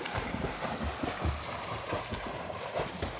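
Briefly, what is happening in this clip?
Water splashing.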